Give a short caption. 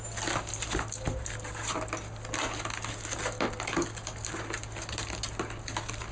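A teething Giant Schnauzer puppy rooting in and chewing an empty cardboard beer case: irregular scrapes, rustles and knocks of cardboard, over a steady low hum.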